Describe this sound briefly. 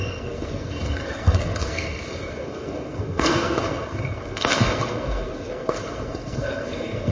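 Badminton rally: rackets striking a shuttlecock with short sharp cracks, about half a dozen hits at irregular intervals.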